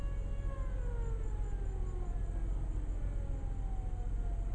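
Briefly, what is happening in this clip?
Federal Signal borough fire siren holding a steady tone.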